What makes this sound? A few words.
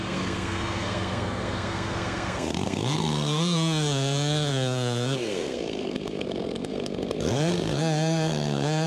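chainsaw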